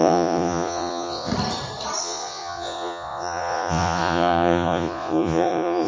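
A basketball being dribbled on a hard court, a few separate bounces, with men's voices calling out over it.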